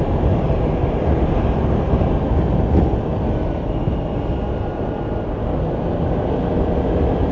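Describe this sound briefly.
Honda PCX 125 scooter under way: its single-cylinder engine runs steadily under heavy wind and road rumble, muffled by a pocket-worn, wind-shielded mic. The sound grows slowly louder.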